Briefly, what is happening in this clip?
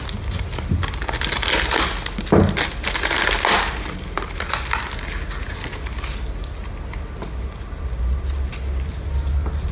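Clear plastic packet crinkling in scattered sharp crackles as gloved hands open it to take out new rubber O-ring seals for an oil filter.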